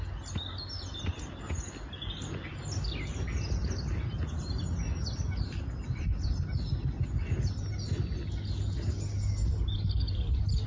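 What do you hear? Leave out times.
Small songbirds chirping and twittering in many short high calls over a steady low outdoor rumble, with a few sharp knocks.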